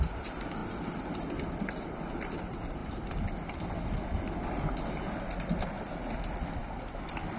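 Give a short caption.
Steady outdoor rush of sea and wind over a rocky shore, dotted with many small clicks and knocks from footsteps on rock and rattling spearfishing gear.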